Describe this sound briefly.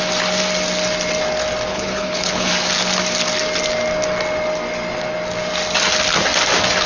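Shark upright vacuum cleaner running on carpet with a steady motor whine. Several bursts of rattling clatter come as the brushroll sucks up beads, sequins and grit.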